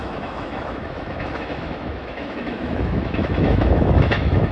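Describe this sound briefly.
Amtrak passenger train of stainless-steel cars passing close at speed: a loud rush of wheels on rail with a steady high ringing tone.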